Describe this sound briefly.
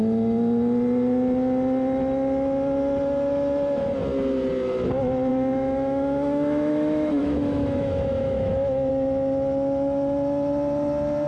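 Yamaha YZF-R6 inline-four engine on a LeoVince full exhaust system, ridden hard: the pitch climbs through several quick upshifts, each a short sharp drop.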